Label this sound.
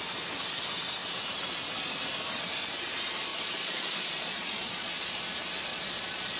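steam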